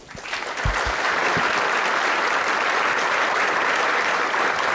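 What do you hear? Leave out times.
Conference audience applauding.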